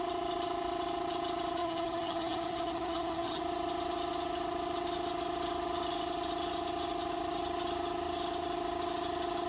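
Homemade belt-driven air compressor running steadily, its finned piston pump driven by a Bosch washing-machine motor: an even mechanical drone with a constant whine.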